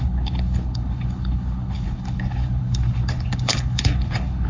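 Small metallic clicks and ticks of a spring clip being pressed onto a brake pad retaining pin by hand, with two sharper clicks a little past halfway, over a low steady hum.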